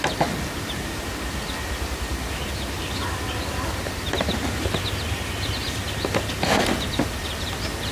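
A few sharp knocks and clicks from a fish being cut on an upright boti blade. Small birds chirp repeatedly in the background.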